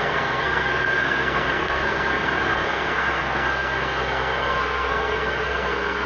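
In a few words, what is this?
motorcycle engine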